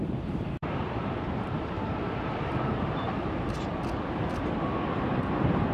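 Wind rushing on the microphone with airliner noise, cut off by a brief dropout about half a second in. Then a twin-engine Cathay Pacific Airbus A330 passes low on final approach with its gear down: a steady jet-engine rumble with a faint whine that sinks slowly in pitch.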